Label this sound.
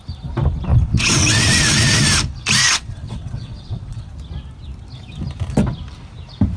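drill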